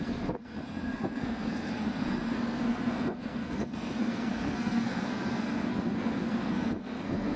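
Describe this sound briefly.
JR Kyushu 883 series electric train standing at the platform just after arriving, giving a steady, loud hum.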